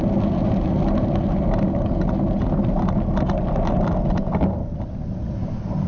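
Gravel bike tyres rolling on a gravel trail, with a steady low rumble of wind and road noise and the bike rattling in many sharp clicks. The rumble eases about four seconds in as the bike slows.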